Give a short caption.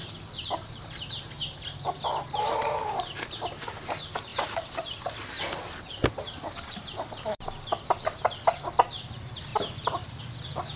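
Husks being torn and peeled off an ear of boiled corn by hand.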